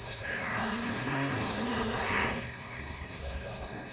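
A cow lowing: one long moo, starting about half a second in and lasting about two seconds, rising and then falling in pitch. An insect's steady high trill sounds at the start and again near the end.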